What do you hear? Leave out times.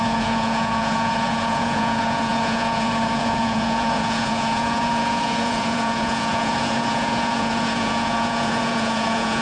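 John Deere 7850 self-propelled forage harvester with a Kemper header running under load as it chops downed sorghum, a loud steady machine drone with several held tones.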